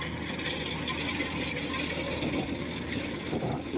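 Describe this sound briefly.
Thai-made rice combine harvester running steadily as it cuts and threshes rice: a continuous engine and machinery drone, rougher and rattlier in the first part and smoother later.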